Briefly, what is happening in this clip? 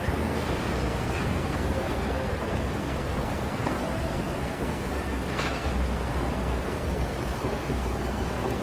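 A giant cauldron of plov boiling, a steady hiss and bubble of liquid cooking under heaped carrots and chickpeas.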